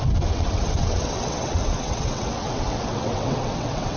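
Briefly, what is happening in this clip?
Steady high-pitched drone of insects.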